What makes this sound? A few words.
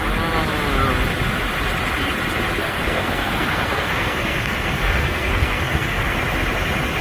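vehicle engine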